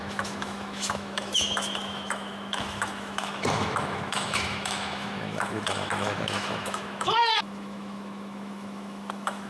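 Table tennis rally: the ball ticks off rubber bats and the table in a quick run of sharp clicks for about seven and a half seconds. A short loud shout comes about seven and a half seconds in, and then only a few scattered taps over a faint steady hum.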